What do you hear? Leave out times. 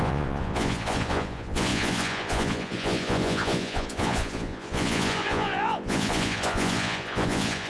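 Continuous battle gunfire, rapid machine-gun bursts and rifle and pistol shots, mixed with explosions.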